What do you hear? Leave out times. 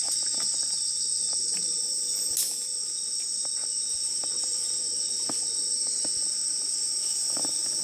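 Steady, high-pitched chorus of Amazonian rainforest insects: a continuous shrill drone in two layered pitches.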